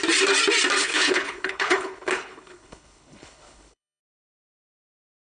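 Spatula clinking and scraping against an aluminium pouring pitcher of melted soy wax, with a metallic ring, for about two and a half seconds, then fainter handling; the sound cuts off to silence about three and a half seconds in.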